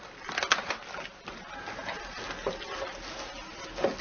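Plastic cling film crinkling and rustling as it is stretched and pressed down over a glass baking dish, with a few light clicks.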